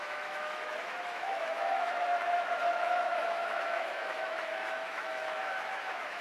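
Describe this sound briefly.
Applause from a large audience filling an auditorium, starting just after the speaker is called to the stage.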